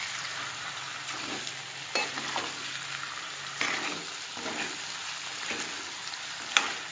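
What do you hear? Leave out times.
Chicken pieces in thick masala sizzling in a metal kadhai while being stirred with a steel spoon.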